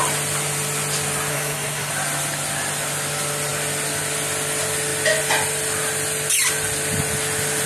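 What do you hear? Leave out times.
Golden retriever puppies making a few brief, scattered sounds over a steady electrical hum.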